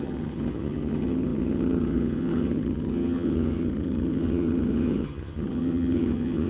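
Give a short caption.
Dirt bike engine idling.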